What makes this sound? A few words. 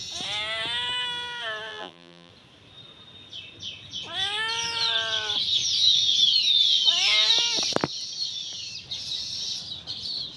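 cat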